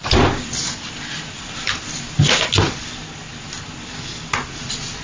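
Light handling noises on a craft table: a few short taps and rustles as a plastic stencil is laid down and a tube of adhesive is picked up and opened. The loudest is a quick double tap about two and a half seconds in.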